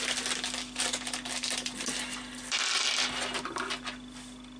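Small M5×25 mm steel screws clicking and clinking against each other and the desk as they are picked out and counted by hand, with a louder half-second rustling burst about two and a half seconds in.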